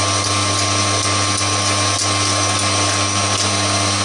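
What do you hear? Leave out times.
Steady low hum with a faint whine in a metalworking shop. A few light metallic clicks come from a threaded steel tube being handled in a lathe chuck.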